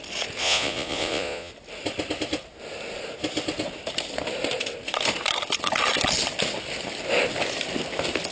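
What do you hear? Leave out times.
Rustling and knocking of a player moving low through brush and along corrugated metal, clothing and gear scraping close to a helmet camera.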